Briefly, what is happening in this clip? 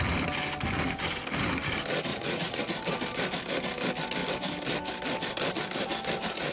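Pull-string manual food chopper worked with quick repeated pulls of its cord, each pull spinning the blades with a whirring, rasping rattle as they mince shimeji mushrooms in the bowl.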